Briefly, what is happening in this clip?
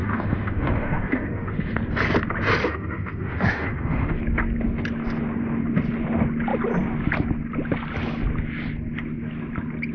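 Steady low hum of a fishing boat's motor running slowly.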